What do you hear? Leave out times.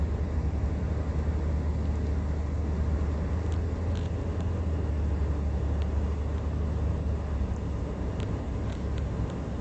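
Steady low drone of a car's engine and tyre noise heard from inside the cabin while driving.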